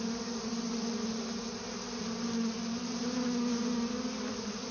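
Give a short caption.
Steady low buzzing drone whose pitch wavers slightly.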